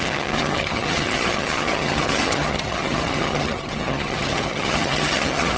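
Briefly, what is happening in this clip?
Heavy thunderstorm downpour drumming on a car's roof and windshield: a loud, dense, steady hiss that swells and eases in uneven surges.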